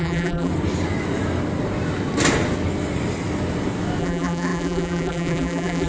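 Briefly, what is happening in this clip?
Supermarket interior while walking the aisles: a steady rumbling hum.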